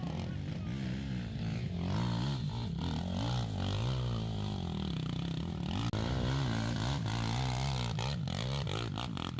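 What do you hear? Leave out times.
Quad bike (ATV) engines revving up and down as the riders climb and slide through loose mud, with spectators' voices among them.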